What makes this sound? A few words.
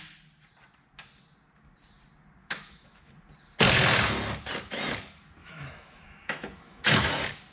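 power tool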